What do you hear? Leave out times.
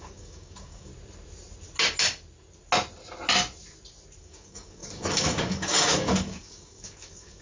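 Metal tongs knocking and clinking against a stainless steel saucepan while stirring ramyeon noodles, in about nine separate sharp strikes.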